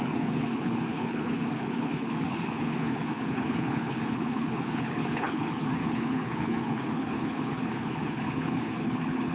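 Diesel engine of a JCB 3DX backhoe loader running steadily as the backhoe arm digs soil, a constant low hum with no revving.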